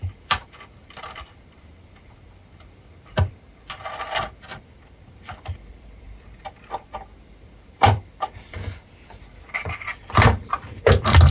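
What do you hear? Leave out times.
Scattered clicks, knocks and short rustles of hands handling the spot welder's opened metal case, its circuit boards and cables.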